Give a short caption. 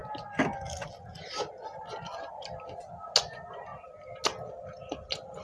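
Close-miked chewing and wet mouth sounds of eating a beef kabab, with many short clicks and smacks, over a faint steady hum.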